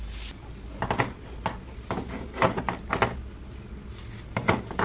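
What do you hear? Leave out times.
Small wooden miniature furniture pieces being handled and set down on a wooden tabletop: irregular light clicks, taps and knocks of wood on wood, with some rubbing.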